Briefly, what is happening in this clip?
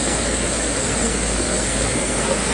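Shallow rocky mountain stream flowing, a steady rush of water with a constant high hiss over it.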